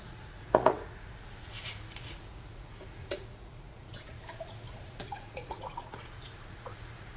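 A drinking glass taken from a kitchen cabinet and set down, with two sharp knocks about half a second in, then water poured into the glass with small glassy clinks and trickling. A steady low hum runs underneath.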